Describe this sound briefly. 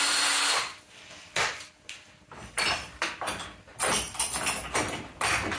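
Cordless drill-driver unscrewing a UPVC door's handle-set screws: the motor spins down with a falling whine.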